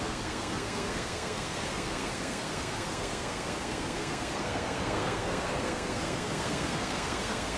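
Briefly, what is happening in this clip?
Powerful snowmelt-fed mountain river rushing, a loud, steady sound of water.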